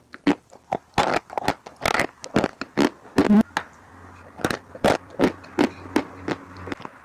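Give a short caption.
Dry sawn chalk being chewed close to the microphone.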